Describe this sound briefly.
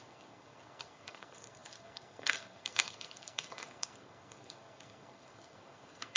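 Scattered light plastic clicks and scrapes from a clear plastic scoop and tub, as raw minced meat is scooped into a plastic slow-feeder dog bowl, over a faint steady hum.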